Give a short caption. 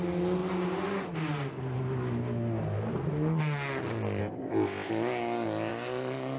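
Rally car engines on a gravel stage. A Fiat Palio rally car passes at speed.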